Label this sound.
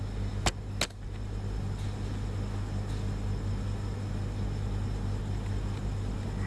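keyboard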